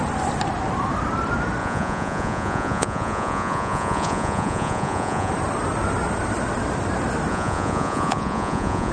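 A siren wailing, slowly rising and falling in pitch twice, over a steady rush of noise.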